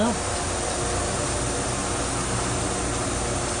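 Steady fan-like hum with an even hiss, unchanging throughout, after a brief spoken word at the start.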